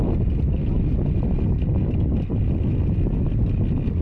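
A small fishing boat's engine running steadily, a dense low rumble, with wind buffeting the microphone.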